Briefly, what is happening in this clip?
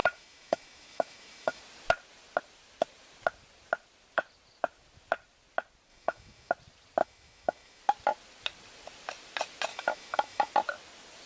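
Wooden pestle pounding in a mortar.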